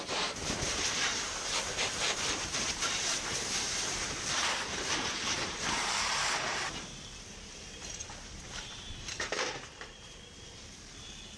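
Fire hose stream hissing as water hits burning material and throws up steam, with crackling through it; it cuts back sharply about six and a half seconds in, and a short rush of spray comes again about nine seconds in.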